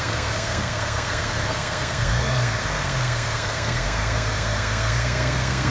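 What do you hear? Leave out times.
2004 Jeep Wrangler Rubicon's 4.0-litre inline-six engine running at low revs while rock crawling up a waterfall ledge, its note rising and falling with the throttle over rushing water.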